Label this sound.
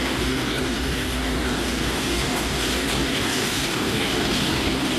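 freight train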